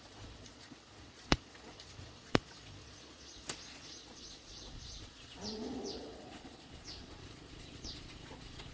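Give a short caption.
Scattered sharp knocks and snaps from poles and dry sticks being handled while a mesh fence is put up.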